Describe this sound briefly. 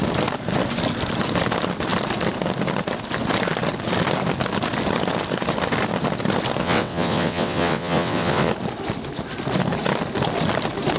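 Mountain bike riding fast down a rough dirt and stone trail: tyres crunching and pattering over loose stones.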